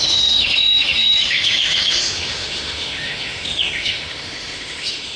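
Small birds chirping and twittering, a mix of quick trills and short high calls over a faint hiss, fading out gradually.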